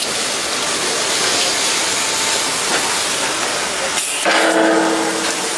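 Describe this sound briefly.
Water jets of an automatic railway coach-washing plant spraying against a slowly passing passenger coach.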